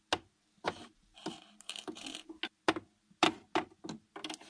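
A plastic toy rider figurine's boots tapped on a dollhouse floor as it is walked along by hand: a string of light, irregular taps.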